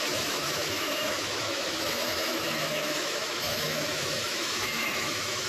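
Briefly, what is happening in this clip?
Arc welding on a steel beam: a steady hissing noise at an even level, with no clear break.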